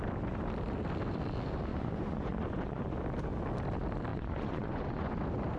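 Steady wind rush on the microphone of a moving bicycle, with road traffic underneath. The handlebar horns are not sounding.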